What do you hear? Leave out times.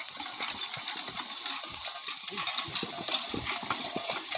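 Horse-drawn hay rake working through dry hay: a steady dry crackling rustle with light clatter from the rake.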